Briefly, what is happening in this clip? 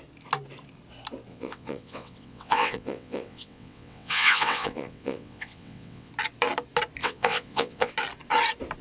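A spoon stirring a thick, creamy mango mixture in a metal pot, scraping and clinking against the pot.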